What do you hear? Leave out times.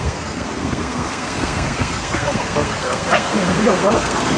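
Wind buffeting the microphone with a steady rumble, over the wash of the surf.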